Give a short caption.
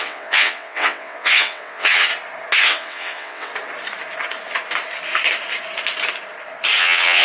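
Parang blade slicing through a sheet of glossy paper, again and again: about two dozen short papery rasps.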